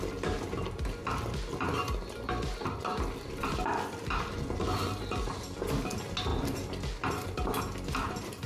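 Wooden spatula stirring thick tomato masala frying in a pressure-cooker pan, scraping and slapping against the pan about twice a second over a faint sizzle, with one louder stroke near the middle. The masala is kept moving so it does not stick to the bottom.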